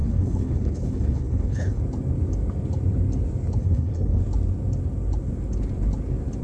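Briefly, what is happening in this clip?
Car driving along a road: a steady low engine and tyre rumble.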